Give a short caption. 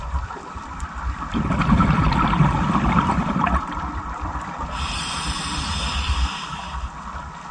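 Scuba diver breathing through a regulator.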